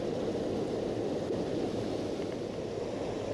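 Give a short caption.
River water rushing steadily over shallow rapids.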